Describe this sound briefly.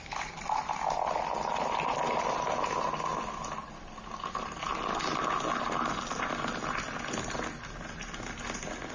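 Liquid poured in a thin stream from a jug into a ribbed glass, splashing steadily as the glass fills.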